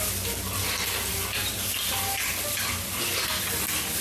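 Close-up mouth sounds of eating stewed beef trotters: wet chewing, smacking and sucking on the gelatinous meat, with short moist clicks two or three times a second over a faint low hum.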